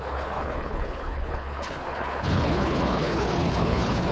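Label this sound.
ambulance siren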